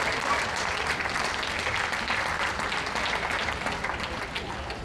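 Audience applauding, the clapping dying away gradually.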